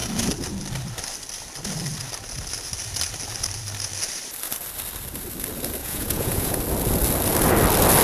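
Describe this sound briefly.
Wind rushing over a helmet-mounted camera's microphone, mixed with skis running on groomed snow during a downhill run.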